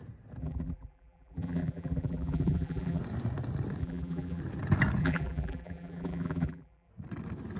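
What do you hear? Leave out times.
Die-cast toy cars rolling across a ribbed plastic board: a rough, buzzing rumble from the wheels running over the ridges.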